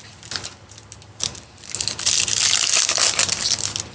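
Foil wrapper of a 2024 Topps Chrome Baseball Jumbo pack being torn open and crinkled as the stack of cards is pulled out. A few light clicks come first, then about two seconds of crinkling in the second half.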